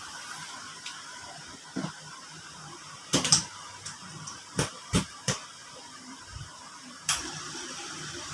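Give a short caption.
A steady low hiss.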